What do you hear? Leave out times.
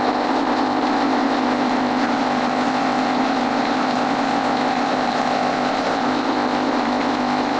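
Hyper Pro Racer race car's engine at high revs, heard on board at racing speed. Its note holds steady, sags gently.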